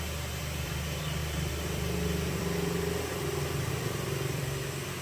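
A motor vehicle's engine running close by, a low steady hum that fades about four and a half seconds in.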